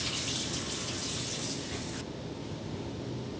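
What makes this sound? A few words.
water tap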